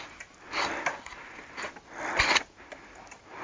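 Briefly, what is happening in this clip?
Mountain bike rolling over a dirt trail covered in dry leaves: irregular scraping and crunching of the tyres.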